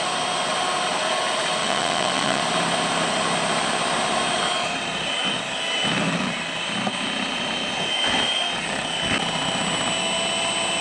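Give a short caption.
Electric hand mixer running steadily, its whirring beaters churning through a thick margarine-and-sugar cookie batter in a plastic bowl.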